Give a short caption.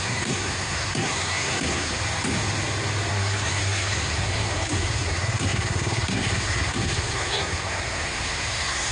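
Construction hammering.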